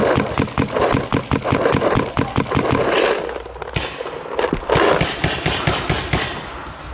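Paintball markers firing in rapid strings, about six shots a second for the first three seconds, then scattered fainter shots, with a short burst of scuffing noise about five seconds in.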